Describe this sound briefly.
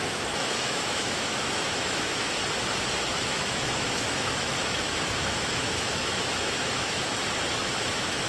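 Steady rain falling during a thunderstorm, an even hiss with no thunder or other distinct events.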